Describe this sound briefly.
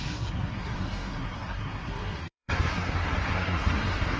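Slow highway traffic on a slushy road: car and truck engines with tyres in slush, a steady low rumble.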